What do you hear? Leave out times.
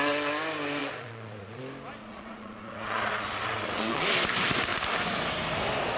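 Rally car engines at full throttle as cars pass one after another, the revs climbing and dropping sharply again and again with gear changes and lifts off the throttle. One of them is a Subaru Impreza rally car.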